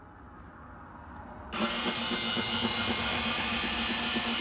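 Electric linear actuator of a boat surf tab running under power and swinging the tab through its travel as a first test of the new mounting. It starts just under two seconds in: a steady, loud motor whine.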